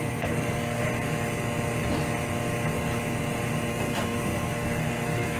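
Steady hum of a lamination vacuum pump running, drawing the air out of the PVA bag around a prosthetic socket. Two brief clicks sound over it, one near the start and one about two thirds of the way through.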